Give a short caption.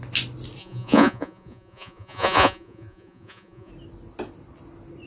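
Hard plastic toy parts being handled over a clear plastic packaging tray.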